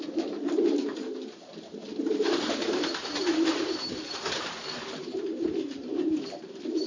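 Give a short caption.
Domestic pigeons cooing continuously, many overlapping voices, in an enclosed loft.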